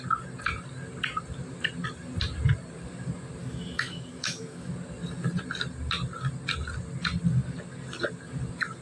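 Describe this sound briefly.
Eating sounds of someone chewing and biting into pork dry fry.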